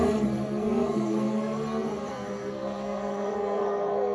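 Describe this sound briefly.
Competition Eliminator drag race cars launching and accelerating hard down the strip.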